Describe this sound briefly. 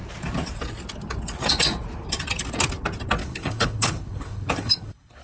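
Scraping, rubbing and small clicks as a rusty pressed-steel toy truck is handled and its stuck wheels are worked against the work surface.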